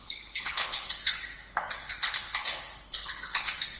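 Typing on a computer keyboard: quick, irregular runs of keystrokes with short pauses between them.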